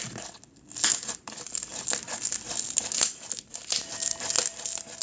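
Inflated jelly slime being squished and stretched by hand to deflate it: quick, irregular crackles and pops of trapped air, a sizzly sound. After a short pause it resumes about a second in.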